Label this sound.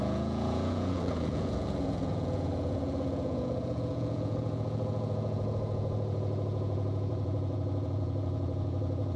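car engine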